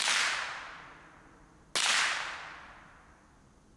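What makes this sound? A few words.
rifle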